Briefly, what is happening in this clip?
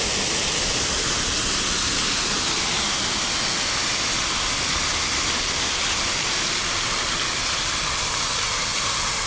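Artificial waterfalls and fountain jets pouring over a rock garden: a loud, steady rush of falling water.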